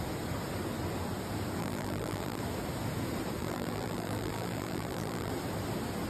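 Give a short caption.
The River Lyd's small waterfall pouring into a churning pool in a narrow rock chasm: a loud, steady rush of falling water.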